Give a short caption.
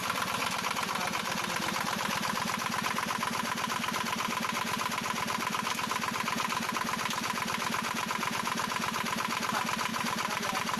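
Multicar M22's air-cooled two-cylinder diesel engine running steadily on the ground outside its vehicle, an even chugging with a thin steady whine over it.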